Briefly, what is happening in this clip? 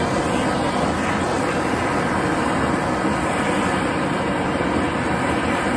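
Hand-held propane torch burning steadily, its flame heating an iron nail at the anvil's foot toward red hot.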